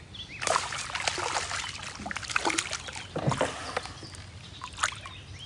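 A small hooked bass thrashing and splashing at the water's surface in irregular bursts for about three seconds, then a few lighter splashes.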